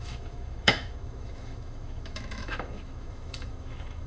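Fillet knife working along a fish's frame on a plastic cutting board: a sharp click about half a second in, a short rattle of clicks around three seconds, and another click after four, as the blade meets bone and board. A low steady hum runs underneath.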